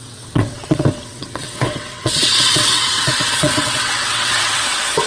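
A few metal knocks and scrapes against a Dutch pot of hot oil with burnt curry and garlic. About two seconds in, a loud sizzle starts as marinated chicken is tipped into the hot oil, and it keeps frying steadily.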